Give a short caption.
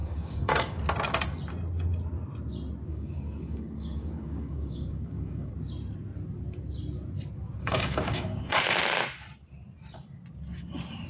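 Scattered light clicks and knocks of plastic parts and tools being handled.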